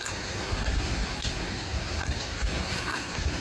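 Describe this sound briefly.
Light, scattered clicks and snaps of hands breaking and handling small white pieces over a steel bowl, a dozen or so spread irregularly.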